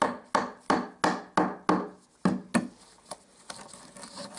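Hammer tapping a sharpened oak sliver into an old screw hole in the wood: quick, sharp taps about three a second, a short pause about two seconds in, then two more taps, followed by quieter handling noise.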